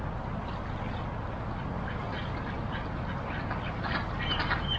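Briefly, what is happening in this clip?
Mallard ducks quacking: a few scattered quacks.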